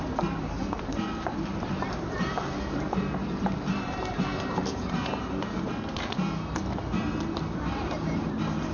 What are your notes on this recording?
Moscow Immaculate Conception Catholic Cathedral yard, A boy plaing guitar, Family Day